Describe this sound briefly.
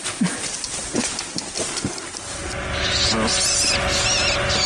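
Crackling and rustling of footsteps through dry grass and brush.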